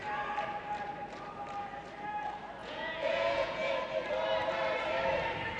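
Long, drawn-out shouted calls from coaches and spectators urging on judoka during a standing grip fight, with light thumps of bare feet on the tatami.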